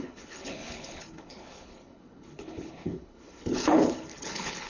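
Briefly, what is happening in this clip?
Plastic packaging bag crinkling and rustling, along with cardboard and styrofoam packing being shifted, as an air purifier is unpacked. Irregular handling noises come and go.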